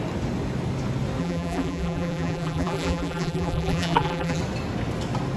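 Steady food-court room noise with a constant low hum, and a few faint clicks and knocks.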